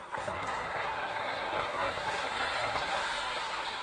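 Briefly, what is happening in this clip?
Radio-control toy car (New Bright Mercedes-Benz SLR McLaren) driving on a wooden floor: its electric drive motor and gears whirring, with tyre rumble, steady and close.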